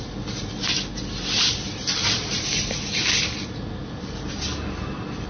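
Soft rustling and swishing of saree cloth being unfolded and handled, a few separate brushes with a sharp click about half a second in.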